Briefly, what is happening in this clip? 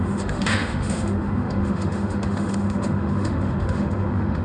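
Craft knife shaving and cutting into a dry bar of soap: scraping and crackling as flakes break off, with a few sharper cracks.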